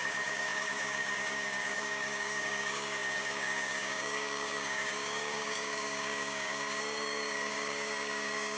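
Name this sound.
car engine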